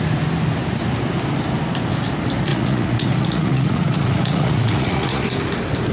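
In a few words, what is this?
tyre valve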